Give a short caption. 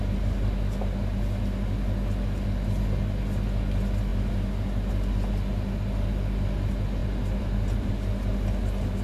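Steady low hum.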